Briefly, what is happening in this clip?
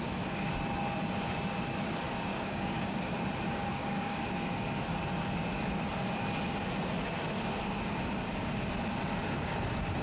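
Airbus A320 jet airliner landing: a steady rumble of its jet engines with a constant high whine running through it, staying at one level through the touchdown and rollout.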